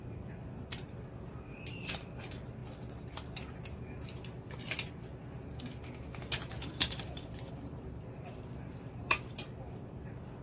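Stainless steel link bracelet and clasp of a Nixon The Unit SS watch clicking and clinking as it is handled: about eight short sharp clicks scattered over a low hiss.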